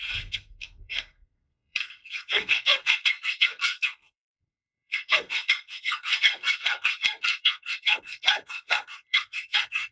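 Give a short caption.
Hacksaw cutting a flat metal bar clamped in a bench vise: quick, even rasping strokes of the blade.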